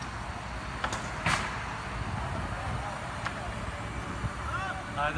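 Outdoor ambience at a house-framing construction site: a steady low rumble with a few sharp knocks scattered through it. A man's voice begins near the end.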